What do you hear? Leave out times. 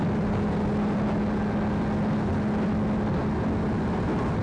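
Inside a 103 series electric commuter train running between stations.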